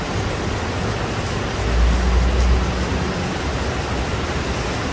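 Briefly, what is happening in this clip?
Heavy rain pouring down on a street, a dense steady hiss.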